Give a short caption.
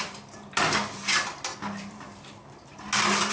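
A kitchen cleaver chopping on a thick wooden board. Scattered knocks and handling sounds come first.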